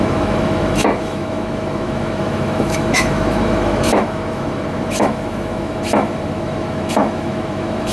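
Kitchen knife slicing through a cucumber and striking a plastic cutting board: a sharp chop about once a second, seven in all, one of them softer. A steady hum runs underneath.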